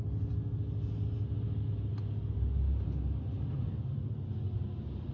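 A motor vehicle running: a steady low engine and road rumble with a faint steady hum over it.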